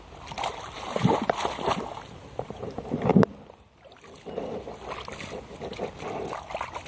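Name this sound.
boots in water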